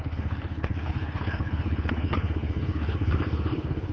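A small engine running steadily with an even, fast low throb, with a few faint clicks over it.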